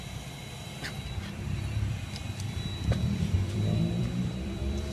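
A vehicle engine rumbling and rising in pitch from about two seconds in, as a car or truck accelerates nearby, with a few light clicks.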